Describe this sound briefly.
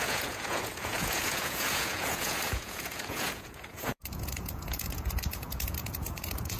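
Tarp sheeting and canvas rustling and crinkling as they are handled and pulled into place for a shelter. It comes in several short stretches that break off abruptly.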